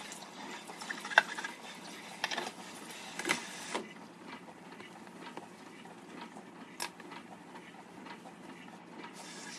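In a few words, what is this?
tap water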